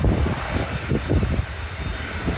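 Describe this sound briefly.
Jet engines of a wide-body airliner departing under takeoff power.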